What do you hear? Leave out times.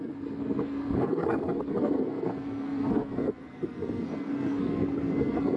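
Komatsu PC200 excavator's diesel engine running with a steady drone.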